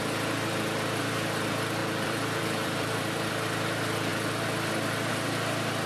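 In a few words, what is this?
lawnmower engine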